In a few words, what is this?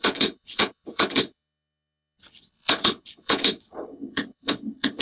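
magnetic balls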